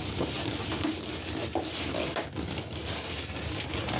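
Inflated latex balloons rubbing and squeaking against one another as they are handled and pushed into a clipped cluster, with a few sharp clicks along the way.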